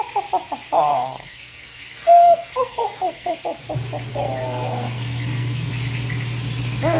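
A baby babbling in quick runs of short, high, mostly falling calls, several runs with short pauses between. A steady low hum starts about halfway through.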